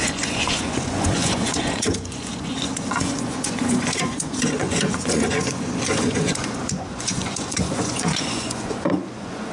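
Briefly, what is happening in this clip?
Irregular small plastic clicks and rattles of an oxygen sensor's wiring connector being pried open with a small flat-bladed screwdriver and handled.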